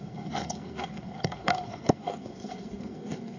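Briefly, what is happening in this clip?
Handling noise of a phone held close.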